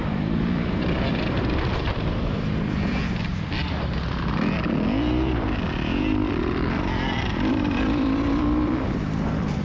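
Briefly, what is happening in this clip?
Motocross dirt bike engine revving hard and dropping back over and over, its pitch rising and falling as the throttle opens and closes through a practice lap. It is heard close from a GoPro on the rider, over a steady rushing noise.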